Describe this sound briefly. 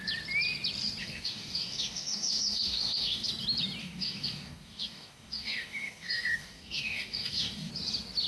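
Wild birds singing.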